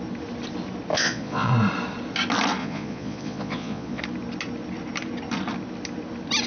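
A sharp snap about a second in as a wire pin is cut with pliers. Short squeaky scrapes follow as the pliers and pin work against the carved lure body, with a few light ticks later.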